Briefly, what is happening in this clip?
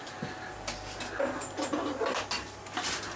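Camera handling noise as the camera is picked up and carried.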